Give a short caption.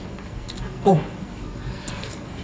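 A person quietly chewing a mouthful of potato and ham soup, with a few faint mouth clicks.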